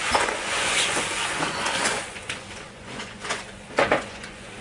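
Rustling of a quilted puffer coat and a canvas tote bag holding plastic shopping bags as they are handled, with a couple of sharp knocks about four seconds in.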